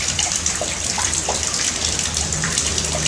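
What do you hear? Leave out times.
Heavy rain falling steadily, a dense patter of drops splashing into puddles and standing water.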